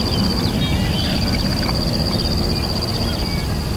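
Open-field ambience: a steady high-pitched insect trill, with scattered short bird chirps and a low rumble of wind.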